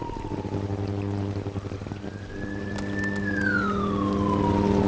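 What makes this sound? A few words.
siren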